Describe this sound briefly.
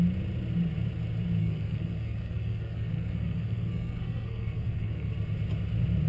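Off-road truck engine running, heard from the hood, its pitch rising and falling a little with light throttle.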